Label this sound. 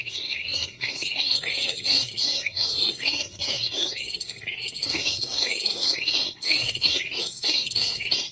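birds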